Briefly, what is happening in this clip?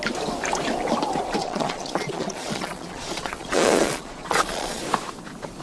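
Namib desert horses drinking at a water trough.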